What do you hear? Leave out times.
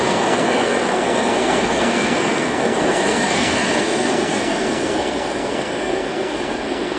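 PKP Class EP07 electric locomotive and its passenger coaches passing on the rails.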